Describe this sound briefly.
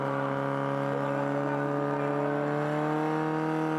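Portable fire-pump engine running flat out while pumping water through the attack hoses to the target nozzles.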